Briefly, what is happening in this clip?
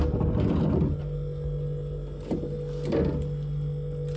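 Handling sounds of cabinet and mini-fridge doors being opened and shut.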